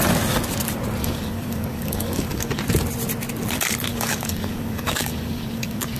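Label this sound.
packing peanuts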